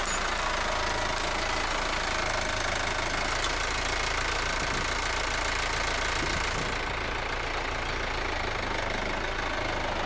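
A New Holland tractor's diesel engine running steadily close by while its front loader lifts and sets a round hay bale.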